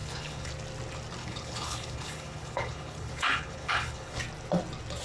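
A black plastic spoon stirring pork and sliced long green chilies in a stainless steel pan, scraping and knocking against the pan a few times in the middle of the stir, over a low steady background.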